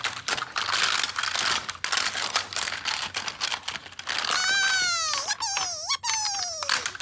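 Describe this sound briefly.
Hard plastic toys clattering and rustling against each other as they are rummaged through in a plastic basket, in two long stretches.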